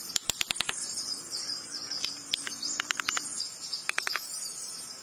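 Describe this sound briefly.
Insects and birds chirping steadily in woodland.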